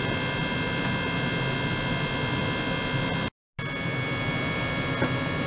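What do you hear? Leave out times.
Steady electrical hum with a cluster of steady high whining tones from an ultrasonic oscillator and probe setup running in a water tank.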